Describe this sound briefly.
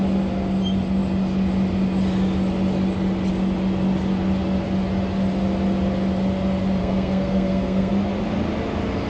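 SMRT Kawasaki C151 train on the move, heard from on board: a steady hum in several tones over a rumbling running noise.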